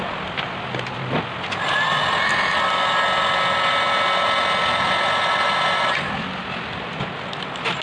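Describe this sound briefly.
Steady background street and room noise with scattered light clicks as small phone parts are handled and pressed into place.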